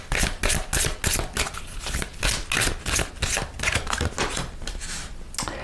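An oracle card deck being shuffled by hand: a quick, irregular run of card-stock clicks and slaps that thins out in the last second.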